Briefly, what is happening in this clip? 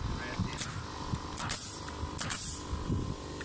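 Pneumatic framing nailer driving nails through plywood subflooring into the joists.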